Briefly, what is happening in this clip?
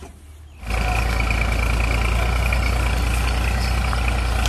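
Diesel farm tractor engine.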